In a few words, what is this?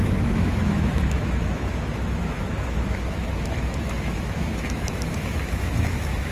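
traffic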